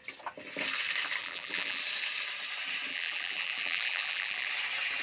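Chopped vegetables tipped into hot oil and tempering spices in a kadai. A few light clicks come first, then loud, steady sizzling starts about half a second in and swells again a second later.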